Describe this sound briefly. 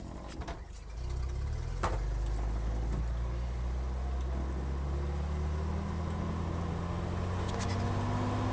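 Chrysler 251 flathead six of a 1951 M37CDN army truck, heard from inside the cab.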